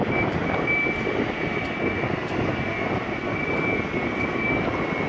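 Steady running noise of a 560-ton mobile boat hoist, with a faint high thin whine that comes and goes.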